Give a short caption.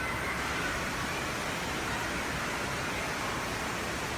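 Steady rushing-water hiss of an indoor water park pool area.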